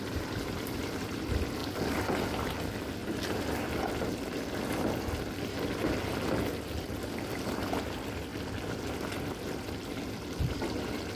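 Adobo sauce bubbling at a rolling boil around chicken feet in a pan: a steady bubbling hiss with scattered small pops, the dish now cooked.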